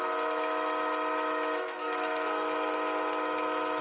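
Arena goal horn sounding one long, steady multi-tone blast with a slight dip about two seconds in, signalling a goal just scored.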